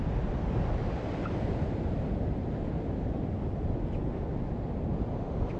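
Ocean surf breaking on the beach, a steady rushing wash, with wind buffeting the microphone.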